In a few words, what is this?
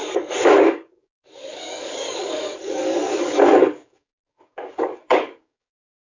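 cordless drill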